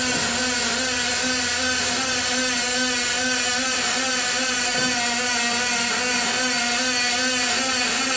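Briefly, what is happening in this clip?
Aluminium MIG welding arc from a robotic torch running a continuous bead on an aluminium radiator: a steady buzz over a dense high hiss.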